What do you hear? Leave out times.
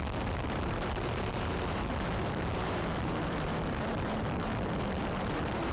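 Road, wind and engine noise inside a patrol SUV driving at speed: a loud, steady rush. A faint tone rises in pitch a few times.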